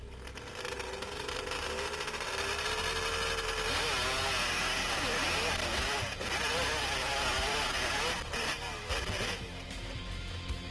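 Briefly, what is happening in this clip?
Kawasaki 750 two-stroke triple hillclimb bike, heard from the rider's helmet.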